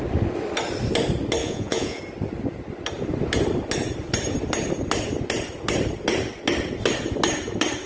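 Repeated metal-on-metal hammer blows, about three a second, on a tool held against the casing of a twin-lobe compressor as it is knocked apart for dismantling. The blows start about half a second in, pause briefly, then keep an even pace, each ringing briefly.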